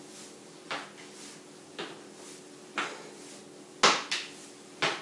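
Sneakered feet landing on a tile floor about once a second, with a quick double step about four seconds in, as a person steps sideways over a low hurdle bar. A faint steady hum sits underneath.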